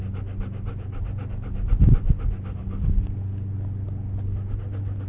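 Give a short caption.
Dog panting steadily with its mouth open, over a steady low hum.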